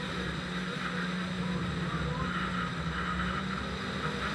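Renault Clio RS rally car's engine running hard at steady revs, heard from inside the cabin.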